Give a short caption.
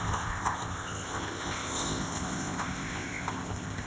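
Horse-drawn carriage rolling along a busy street: a steady low rumble of wheels and nearby traffic.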